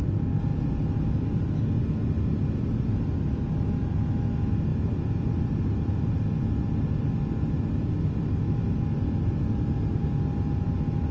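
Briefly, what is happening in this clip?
GE90-115B turbofan of a Boeing 777-300ER at climb thrust, heard from inside the cabin just after take-off.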